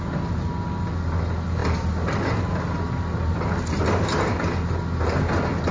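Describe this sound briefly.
Hitachi excavator's diesel engine running steadily under load while its bucket tears into a wood-frame house, with repeated cracking and splintering of timber and debris crashing down.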